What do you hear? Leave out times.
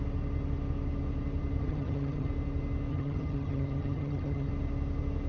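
Alexander Dennis Enviro200 MMC bus's diesel engine, heard from inside the saloon.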